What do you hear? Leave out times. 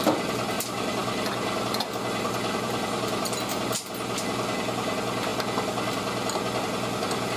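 Body hammer striking a damaged steel car body panel while a chain holds it under pull.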